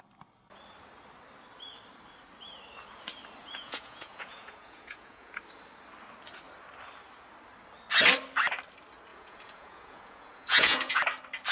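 Tokyo Marui Glock 18C electric airsoft pistol firing short, loud bursts of BBs at an aluminium drink can, one burst about two-thirds of the way in and several in quick succession near the end. Before that, a quiet stretch with faint bird chirps.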